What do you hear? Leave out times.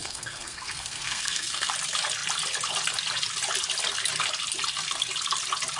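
Standing water from the tub of a washing machine that will not drain, pouring steadily out of a released drain-pump fitting and splashing into a plastic basin.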